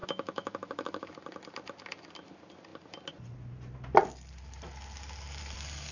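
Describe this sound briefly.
Plastic whisk beating a runny kefir batter in a ceramic bowl with quick, even strokes.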